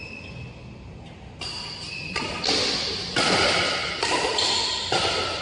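Badminton rally: rackets hitting the shuttlecock roughly once a second, with short high squeaks of shoes on the court floor in between. It starts about one and a half seconds in, after a quieter moment.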